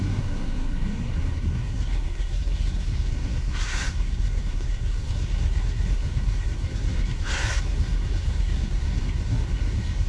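1982 Ford F-150's engine idling steadily just after starting, running the newly installed power steering pump while the system is bled of air. Twice, about four seconds apart, a short higher-pitched burst sounds over the idle.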